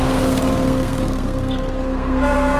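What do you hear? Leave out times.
Road traffic: a motor vehicle passing close by on a road.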